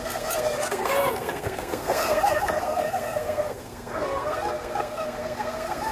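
Pro Boat UL-19 RC hydroplane's brushless electric motor whining at speed on the water, fitted with an Octura 642 low-rake propeller. The pitch wavers up and down as the throttle and turns change, and the sound dips briefly about three and a half seconds in.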